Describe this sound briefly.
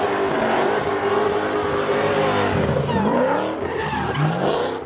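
Dodge Charger V8 revving hard, its rear tyres spinning and squealing as it does donuts.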